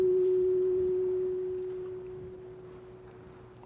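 A single held organ note, one steady pure pitch, fading slowly away until it is nearly gone.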